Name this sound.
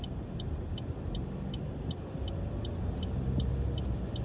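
turn signal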